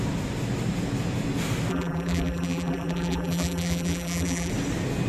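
Holztek Tectra-328F CNC panel saw running as its saw cuts through a clamped stack of laminated boards: a loud, steady machine noise.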